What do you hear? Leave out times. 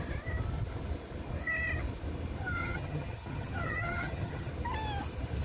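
Young kittens mewing.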